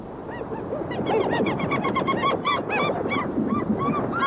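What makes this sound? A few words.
birds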